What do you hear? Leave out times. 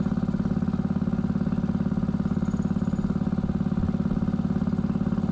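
A small engine running steadily at one speed, a deep even hum that does not change.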